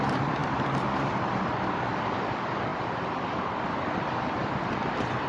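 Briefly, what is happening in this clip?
Steady engine noise from the mobile crane running during the lift.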